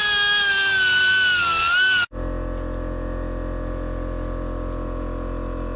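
Air-powered die grinder whining at high speed as it cuts through a stripped bolt, its pitch sagging slightly under load. It stops abruptly about two seconds in, leaving a quieter steady mechanical hum.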